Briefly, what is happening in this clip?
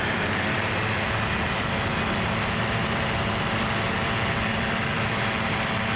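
Quicksilver ultralight's engine and propeller droning steadily in flight, with wind rushing past the open airframe.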